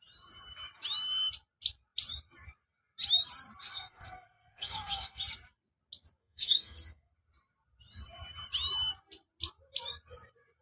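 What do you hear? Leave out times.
European goldfinch singing.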